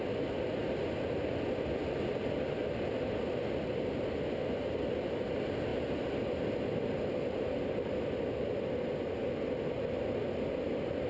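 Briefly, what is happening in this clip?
Steady rushing airflow noise inside a glider's cockpit in flight.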